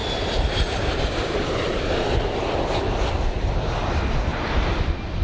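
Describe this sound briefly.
Boeing 727's three rear-mounted turbofan engines whining and rumbling as the jet flies low on final approach.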